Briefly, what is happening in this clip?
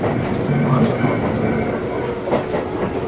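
Tobu Railway commuter train running along the Kiryu Line: steady running noise with a constant low hum and a few rail-joint clacks.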